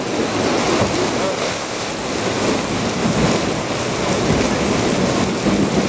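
Heavy downpour falling on a flooded street and pavement: a steady hiss of rain splashing into standing water.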